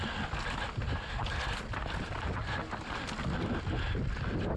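Yeti SB150 mountain bike riding over a rocky trail: tyres on stones and a steady run of small knocks and rattles from the bike, under wind buffeting the microphone. The low wind rumble grows stronger near the end.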